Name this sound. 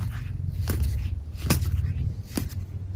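playing cards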